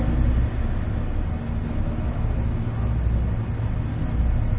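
Steady low hum with an even hiss of background noise, unchanging throughout.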